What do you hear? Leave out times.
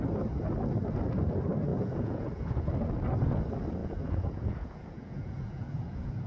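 Jet noise from a departing Boeing 767-300ER freighter's two General Electric CF6 turbofans at climb power.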